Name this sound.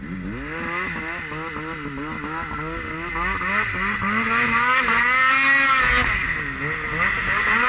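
snowmobile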